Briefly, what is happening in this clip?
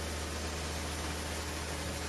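Sawmill machinery running steadily: a loud low hum with a broad whirring noise over it, from the mill's band-saw machine.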